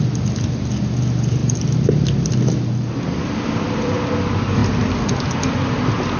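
Kitten chewing and tearing at a piece of meat: soft, irregular wet chewing clicks, with one sharper click about one and a half seconds in.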